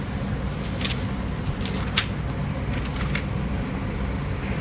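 Steady low hum and background noise, with a few faint short hisses about a second apart.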